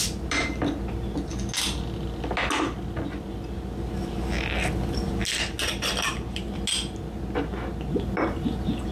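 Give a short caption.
Soju and beer being poured into a drinking glass to mix somaek: pouring liquid, with glass bottles and the glass clinking and knocking sharply many times.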